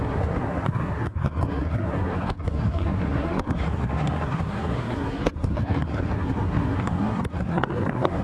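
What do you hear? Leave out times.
Fireworks display: aerial shells bursting with irregular booms and cracks over a continuous low rumble.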